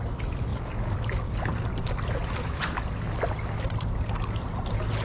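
Kayak paddling: paddle blades dipping and water trickling and dripping, with a couple of sharp knocks, over a steady low rumble.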